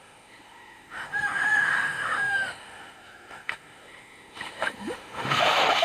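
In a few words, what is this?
rooster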